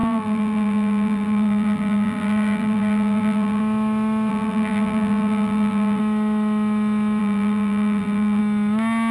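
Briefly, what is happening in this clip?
Hawk Sky RC plane's electric motor and propeller, heard from the camera mounted on the plane in flight.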